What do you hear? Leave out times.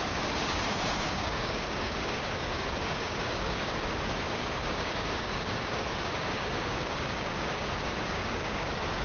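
Dettifoss waterfall: a powerful cascade of river water plunging into a canyon, heard as a steady rushing noise.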